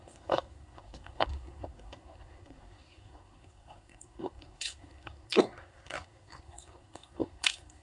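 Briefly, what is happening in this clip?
Close-miked eating of wet clay paste: irregular sharp crunches, clicks and wet smacks of chewing, coming in clusters with short pauses.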